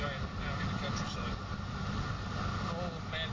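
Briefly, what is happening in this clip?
Steady low rumble of tyres and engine heard inside a car's cabin at motorway speed.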